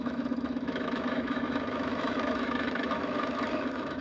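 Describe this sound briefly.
Benchtop drill press motor running steadily while a titanium step drill bit cuts into a small metal crimp-ring terminal to enlarge its hole.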